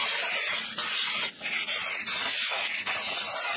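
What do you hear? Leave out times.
Primeweld Cut60 handheld plasma cutter with a drag tip cutting 12-gauge stainless steel sheet: a steady hiss of the arc and air jet.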